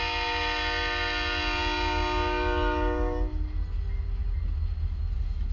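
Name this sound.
freight train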